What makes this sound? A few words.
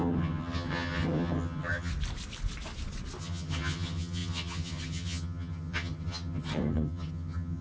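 mechanical hum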